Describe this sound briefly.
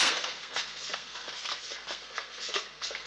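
Irregular footsteps and knocks on a hard corridor floor and walls, with a few louder bangs, over a steady hiss.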